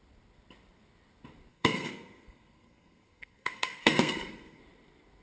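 Aerial fireworks shells bursting: a loud bang about one and a half seconds in, then a couple of smaller cracks and a second loud bang about three and a half seconds in, each dying away over about half a second.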